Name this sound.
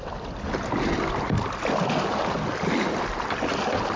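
kayak paddle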